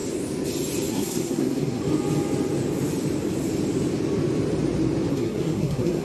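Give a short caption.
A diesel locomotive and its passenger coaches running past along a station platform.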